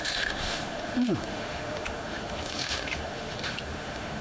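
Cooked mud crab shells being cracked and chewed by hand and mouth: scattered small crunches and clicks. A short falling grunt from a person about a second in is the loudest sound.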